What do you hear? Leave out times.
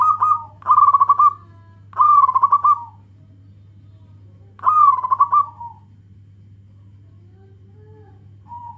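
Zebra dove (perkutut) cooing.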